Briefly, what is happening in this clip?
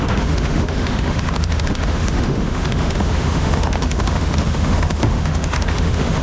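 Steady loud noise of a boat under way, its engine running, with wind buffeting the microphone.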